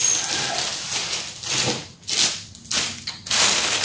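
Thin plastic shopping bag rustling and crinkling in uneven bursts as hands rummage through it, with a couple of brief lulls near the middle.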